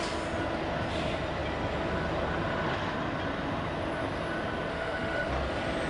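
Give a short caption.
Heavy diesel engine of a John Deere 9230 four-wheel-drive tractor running steadily under load.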